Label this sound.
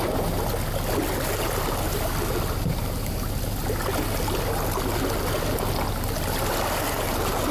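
waves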